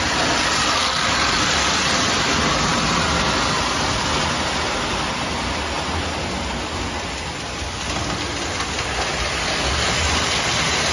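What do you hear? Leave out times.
Marx tinplate toy steam locomotive running laps on three-rail tinplate track: a steady motor whir and wheel rumble.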